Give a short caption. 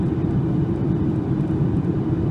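Steady cabin noise of a Boeing 737-800 in flight: its CFM56 jet engines and the airflow over the fuselage heard from a window seat over the wing. It is a loud, even low rumble with faint steady whining tones above it.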